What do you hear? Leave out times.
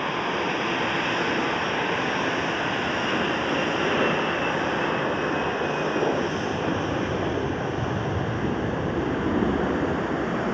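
Jet aircraft engines running steadily.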